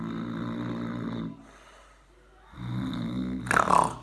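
A man snoring: two long, low snores with a quiet pause between them, then a sudden loud burst of breath near the end as he startles awake.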